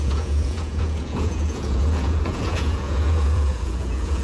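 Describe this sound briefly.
Autocar ACX garbage truck with a Heil Rapid Rail side loader, its engine rumbling as it moves slowly and stops, with the hiss of its air brakes.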